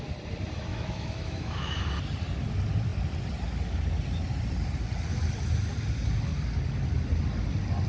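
Car engines running at the drag strip, heard as a steady low rumble under wind buffeting the microphone.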